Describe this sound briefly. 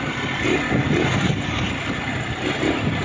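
ATV engine running under way on a rough dirt track, its sound rising and falling again and again with the throttle.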